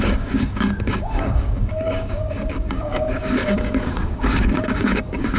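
Footsteps crunching through dry leaf litter and brush, with twigs scraping and snapping, loudest about four and a half seconds in. Behind them a dog bays in the distance several times, each call rising and then holding its pitch.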